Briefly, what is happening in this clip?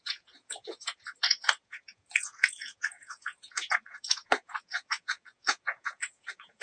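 Close-miked chewing with the mouth closed.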